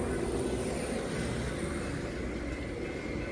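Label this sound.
train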